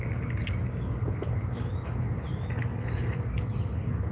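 An insect chirping steadily, about two short high chirps a second.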